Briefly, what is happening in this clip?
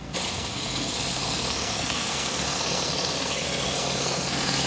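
Pressure washer engine running steadily while a rotary surface cleaner sprays high-pressure water onto concrete, a constant hiss of water over the engine's hum.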